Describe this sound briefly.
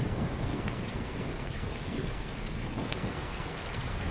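Heavy rain falling steadily, with thunder rumbling low underneath and swelling at times.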